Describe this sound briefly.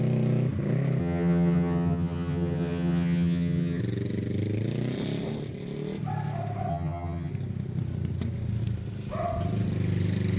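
1974 Honda CB360's parallel-twin engine running, its revs rising and falling several times. It is running without its air box, and the owner thinks the carbs need the air box's back pressure to run right.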